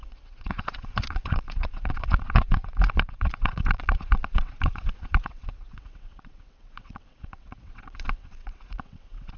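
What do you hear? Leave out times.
A chocolate Labrador running through forest undergrowth, heard through the camera strapped to its body: quick irregular thumps of its strides jolting the mount, with brush rustling.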